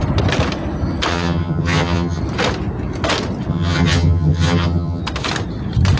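Footsteps on wooden boards, at a steady walking pace of about three steps every two seconds, each a short hollow knock.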